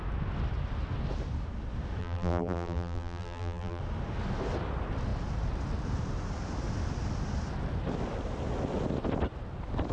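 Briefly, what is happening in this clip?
Airflow rushing over the microphone in flight under a paraglider, a loud, steady buffeting that swells and eases in gusts.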